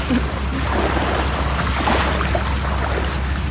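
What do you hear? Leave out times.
Wind rumbling on the microphone over the wash of seawater and waves at the shore.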